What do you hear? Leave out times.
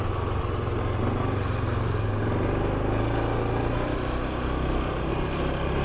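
2008 Yamaha Grizzly 450 ATV's single-cylinder four-stroke engine running steadily while riding along a dirt road, with a few small changes in engine note as the throttle varies.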